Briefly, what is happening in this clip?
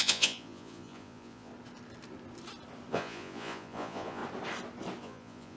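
Plastic wiring-harness connector and wires being handled and tugged by hand.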